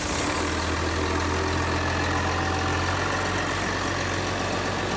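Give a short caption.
2011 New Holland T8020 tractor's six-cylinder diesel engine starting and settling into a steady idle, heard close up in the open engine bay.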